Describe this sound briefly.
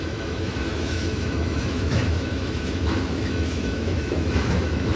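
Empty autorack freight cars rolling past.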